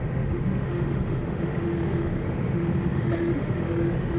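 Boeing 787 Dreamliner taxiing, heard from inside the passenger cabin: a steady rumble of the engines and cabin noise with a held low hum-tone running through it.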